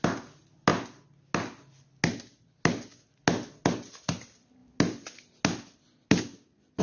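A Samsung Admire phone in a plastic bag being smashed on a concrete floor. About a dozen sharp, evenly spaced strikes come at roughly one every two-thirds of a second.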